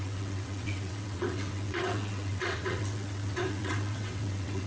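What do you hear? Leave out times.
Small Phillips screwdriver working a tiny hinge screw out of a wooden chessboard, making light, irregular metal clicks and ticks. A steady low hum runs underneath.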